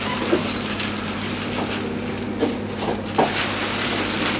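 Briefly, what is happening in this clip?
A clear plastic bag crinkling and rustling as cooked pearl barley is shaken and poured out of it, with a few sharp crackles. A steady low hum runs underneath.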